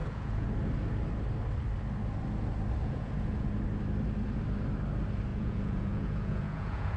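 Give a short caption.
1979 Alfa Romeo Alfetta 2.0's engine running steadily at highway cruising speed, heard from inside the cabin along with road and wind noise.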